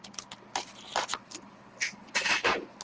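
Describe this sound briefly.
Plastic shrink-wrap being torn and crinkled off a sealed box of trading cards, with the cardboard lid being worked open.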